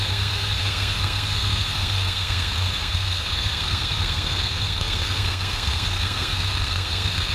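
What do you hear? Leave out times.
BMW E30 318iS driving at speed with its 1.8-litre four-cylinder engine running, heard through a bonnet-mounted camera with heavy wind rumble on the microphone. The sound is steady throughout.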